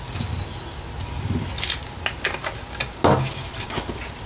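Paper-crafting handling sounds: cardstock rustling and crackling as an embossed panel is glued and pressed onto a card, with one sharp knock on the table about three seconds in.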